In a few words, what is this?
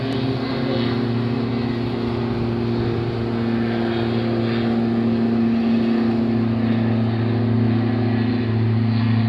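jet airliner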